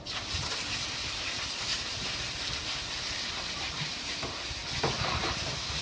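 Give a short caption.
High-pressure hose spray nozzle hissing as it jets water onto the roots of bunched salad turnips.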